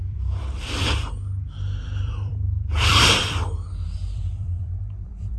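Two strong puffs of breath blown onto dandelion seed heads, about half a second in and about two and a half seconds in, the second louder, with a short breath drawn in between.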